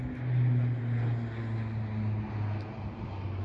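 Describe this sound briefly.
Low-flying military transport plane passing overhead.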